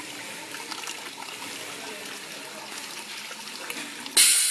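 Liquid filling machine dispensing liquid into a container: a steady rush of pouring liquid, then a sudden louder hiss near the end.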